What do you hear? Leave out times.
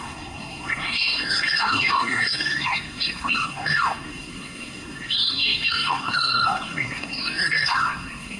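Black-naped oriole (kepodang) calling.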